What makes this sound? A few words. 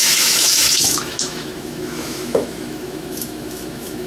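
water tap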